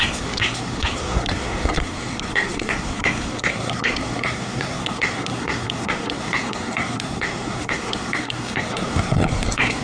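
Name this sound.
finger joints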